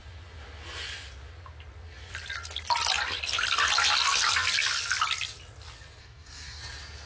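Wet crackling and squelching of a hand scooping a soft, wet lump of food out of a metal pot. It swells for a few seconds in the middle, with fainter touches before and after.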